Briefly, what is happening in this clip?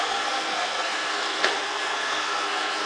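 Roomba robot vacuum running: a steady whirring hiss from its vacuum motor and brushes.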